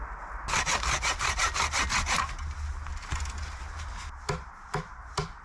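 A hand saw cutting through a wooden stick in about ten quick, even strokes, followed by four sharp chops of a small hatchet into wood about half a second apart.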